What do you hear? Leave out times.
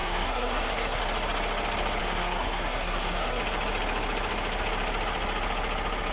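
Peterbilt 389 semi truck's diesel engine running steadily at low speed while backing.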